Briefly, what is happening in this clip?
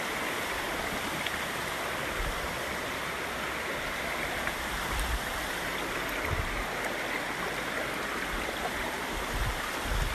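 Steady rushing noise, like running water, slowly growing a little quieter, with a few faint low thumps.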